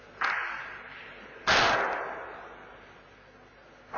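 Two sharp knocks of bochas balls, a lighter one about half a second in and a louder crack just under two seconds in, each ringing out with a long echo.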